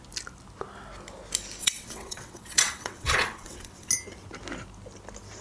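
Close-miked mukbang eating sounds: chewing and mouth clicks with small clinks of chopsticks and dishes. A porcelain cup clinks briefly about four seconds in as it is picked up, and coffee is sipped near the end.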